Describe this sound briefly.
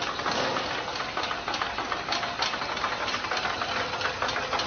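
Mini Press II rotary tablet press running: a steady mechanical clatter with rapid, irregular clicking over its drive noise.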